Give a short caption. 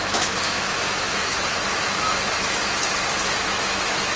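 Steady background traffic noise.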